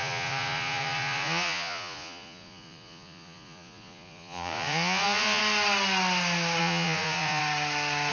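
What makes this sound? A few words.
chainsaw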